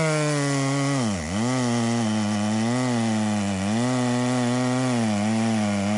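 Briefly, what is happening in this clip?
McCulloch Pro Mac 650 two-stroke chainsaw running with an ungoverned carburettor. It is revved in a few quick blips.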